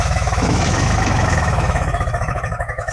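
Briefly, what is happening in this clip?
Diesel farm tractor engine revved hard under load as it strains to pull a loaded trailer out of mud.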